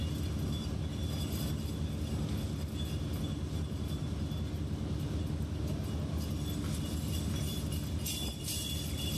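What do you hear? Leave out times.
Steady low drone of heavy shipboard machinery with scattered metallic clinks and clatter.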